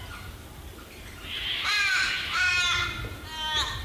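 A crow cawing three times in quick succession, each call sliding down in pitch, the first the loudest and the last near the end.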